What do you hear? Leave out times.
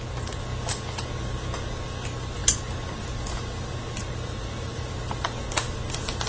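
Paper and tape being handled: scattered faint ticks and rustles.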